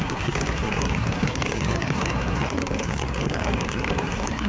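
Steady outdoor background noise with a few short, sharp thumps scattered through it.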